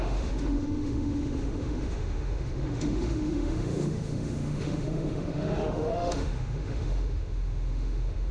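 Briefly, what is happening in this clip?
Small motorcycle engine of a covered tricycle running under way.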